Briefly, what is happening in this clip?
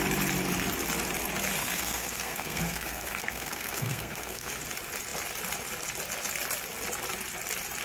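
Egg poli sizzling in oil on a hot iron tawa over a gas flame: a steady crackling hiss.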